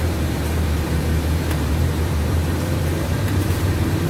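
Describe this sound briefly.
Scania CityWide LF 10.5 CNG city bus under way, heard from inside the cabin: a steady low engine drone with road noise.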